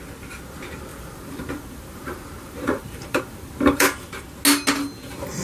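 Small ticks and clicks from a freezer cabinet's trim strip and its retaining clips being handled and worked into place, with two sharp loud snaps about three and a half and four seconds in.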